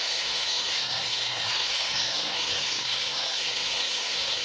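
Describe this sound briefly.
Battery-operated tin toy police motorcycle running.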